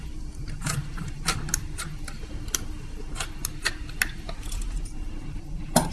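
Scattered sharp clicks and ticks as small scissors snip the stretched balloon rubber and water beads knock against the glass bowl. The two loudest clicks come near the end, as the torn balloon skin is pulled out through the beads.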